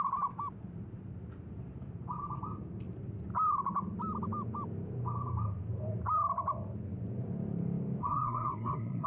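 Zebra dove calling: a loud phrase of one drawn-out coo followed by three or four quick rolling coos, repeated four times about every three seconds. Fainter, similar cooing phrases fall between them, over a steady low background hum.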